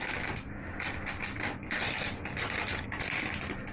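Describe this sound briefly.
A spoon scraping and clicking against the cooking pot as vegetable soup, thickened with cornflour, is stirred, in rapid bursts with short pauses between them.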